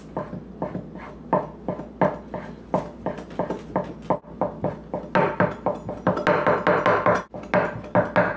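Chef's knife chopping slices of bread into fine crumbs: quick repeated knife strikes, growing louder and faster about five and a half seconds in.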